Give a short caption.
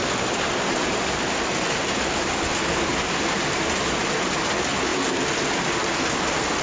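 Heavy rain falling steadily, a dense even hiss with scattered drop ticks.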